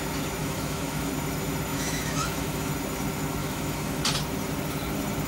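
A steady low mechanical hum with several fixed tones, with a faint brief squeak about two seconds in and a sharp click a little after four seconds.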